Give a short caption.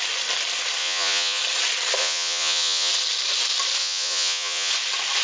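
Fried rice with beef and spinach sizzling in oil in a pot, stirred with wooden chopsticks that knock and scrape against the pot.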